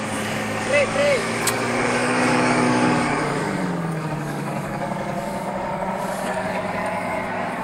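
Small motor droning overhead, the engine of a powered paraglider, its pitch sliding down about three seconds in as it passes by.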